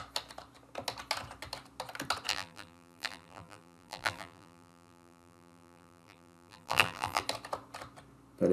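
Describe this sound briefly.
Typing on a computer keyboard.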